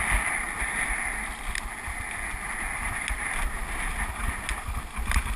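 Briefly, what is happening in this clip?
Mountain bike riding over a rough gravel track: a steady rumble of tyres and wind buffeting the microphone, broken by sharp knocks and clatters as the bike hits bumps.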